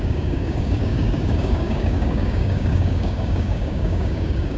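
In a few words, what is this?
train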